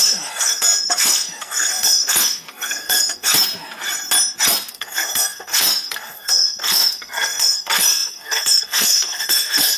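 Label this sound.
log splitter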